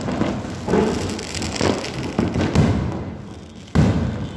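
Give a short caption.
Firecrackers going off at a distance: a string of dull bangs, each dying away.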